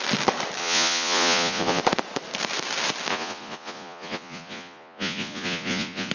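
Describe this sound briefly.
Fireworks crackling and popping in a dense rapid stream of small bangs over a hiss of burning.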